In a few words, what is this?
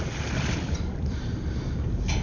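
wind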